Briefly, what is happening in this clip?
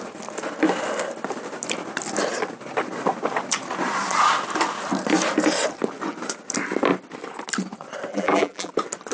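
Close-miked eating of rice and chicken curry by hand: wet chewing and lip-smacking with many short sticky clicks, and fingers squishing rice on the plates.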